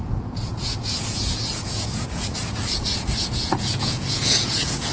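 A cloth scrubbing back and forth on a car's interior door panel, a quick steady run of rubbing strokes, working crayon marks off with lemon oil.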